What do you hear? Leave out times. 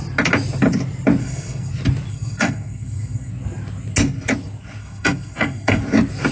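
Irregular sharp metallic clicks and knocks of a hand tool on a bolt at the clutch master cylinder as it is worked loose, over a low steady hum.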